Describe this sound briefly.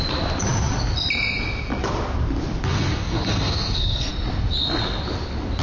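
Basketball-shoe soles squeaking on a hardwood court, many short high squeaks as players cut and stop, mixed with the thuds of a dribbled basketball and footfalls.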